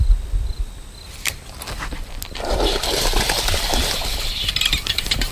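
Baitcasting rod and reel handling: a single sharp click about one and a half seconds in, then a rushing splash as a bass strikes the worm at the surface, with quick clicks of the reel being cranked near the end.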